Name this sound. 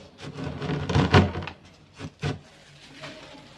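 pounding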